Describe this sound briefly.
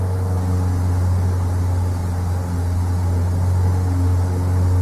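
A steady low hum with a faint even hiss underneath, unchanging throughout.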